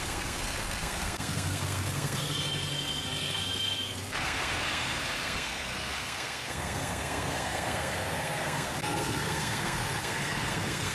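Heavy rain falling and splashing on the ground, a steady hiss. The sound shifts abruptly about four seconds in and again near the end.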